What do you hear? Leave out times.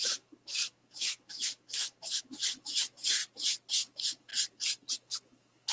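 Flat bristle brush lightly stroking wet oil paint on a canvas, a soft scratchy swish with each short stroke.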